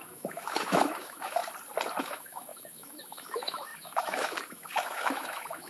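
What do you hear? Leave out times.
A person wading through knee-deep marsh water, legs sloshing and splashing at an irregular walking pace.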